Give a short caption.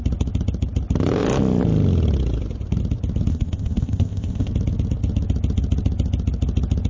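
Indian Chieftain's V-twin engine running through Bassani Xhaust true dual exhausts, revved sharply several times, the pitch falling back slowly after each rev.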